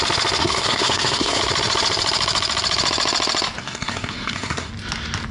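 Airsoft rifle firing one long full-auto burst of rapid, evenly spaced shots that cuts off abruptly about three and a half seconds in. The shooter then thinks he is empty, so the burst likely ended when the magazine ran out.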